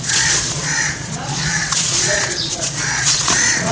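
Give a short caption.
Hands crushing and crumbling dry, gritty chalky chunks and sifting loose powder through the fingers: a soft sandy hiss broken by many small crunches and crackles.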